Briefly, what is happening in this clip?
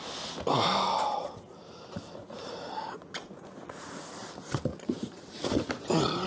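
A heavy cardboard box being pushed and slid across a desk by hand.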